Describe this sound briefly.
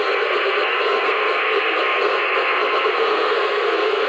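Open-squelch FM hiss from an Icom IC-2730 VHF receiver on the Diwata-2 (PO-101) amateur satellite downlink, the hiss varying in strength as the satellite's carrier switches on and off with its Morse code (CW) beacon.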